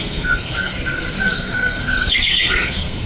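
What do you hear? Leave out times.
Songbirds singing.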